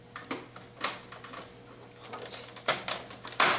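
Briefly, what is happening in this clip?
Plastic clicks and snaps from the rear panel of an Epson R2000 inkjet printer as hands work its tabs loose, about eight sharp irregular clicks and knocks.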